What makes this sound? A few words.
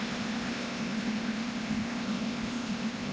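motocross bikes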